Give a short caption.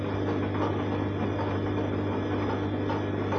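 Arçelik 3340 SJ front-loading washing machine in its wash phase, the drum tumbling a soapy load. A steady motor hum runs under the sloshing of water and suds and the clothes turning over.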